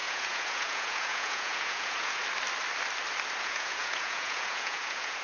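Large crowd applauding, a steady continuous wash of clapping that begins to die down near the end.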